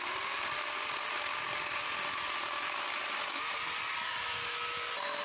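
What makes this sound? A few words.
motor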